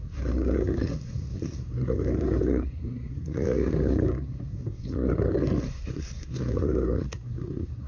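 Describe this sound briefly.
Domestic cat purring steadily close up.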